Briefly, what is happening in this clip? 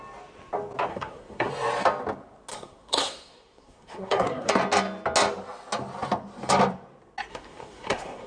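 Parts being lifted out of and set into a desktop laser cutter's enclosure by hand: irregular clicks, knocks and clattering in several spells with short pauses between them.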